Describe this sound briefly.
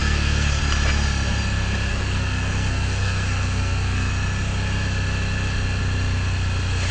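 Can-Am Outlander ATV engine running steadily at low trail speed.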